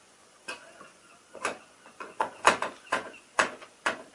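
Phillips screwdriver tightening a bolt through a steel TV-mount bracket arm into the back of a TV: a series of short, sharp clicks, about two a second, as the bolt is driven home.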